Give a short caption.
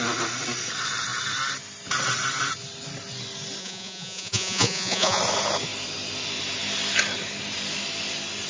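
Cordless drill spinning a brush pad against carpet: a steady scrubbing rub with the drill motor's whine underneath. It is agitating carpet cleaner into the carpet. The sound changes abruptly a few times.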